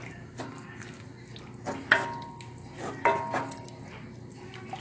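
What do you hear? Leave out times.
Wooden spoon stirring a thick tomato sauce as it reduces in a cast iron skillet.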